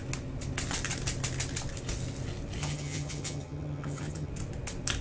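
Small resin diamond-painting drills clicking against plastic as they are poured, a dense irregular scatter of tiny sharp ticks. A low steady hum runs underneath.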